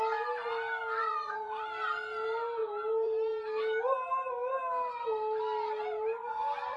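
An adult husky and a litter of husky puppies howling together: one long, steady howl with several higher, wavering howls overlapping it.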